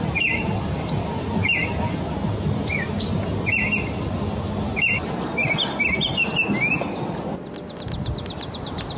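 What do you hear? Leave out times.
A crow cawing.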